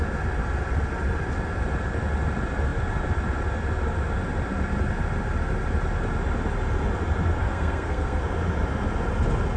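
Steady low drone of a moving double-decker bus, heard from inside on the upper deck: engine and road rumble with a faint steady whine above it.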